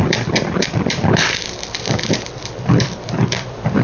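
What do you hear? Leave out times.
Burning plastic rope dripping flaming drops of molten plastic.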